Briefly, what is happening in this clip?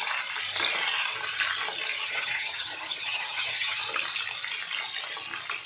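Chicken pakoras deep-frying in hot oil: a steady sizzle with fine crackling.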